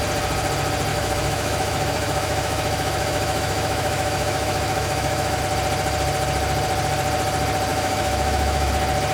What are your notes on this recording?
Outside the factory, Zoom H4n +Rode NT4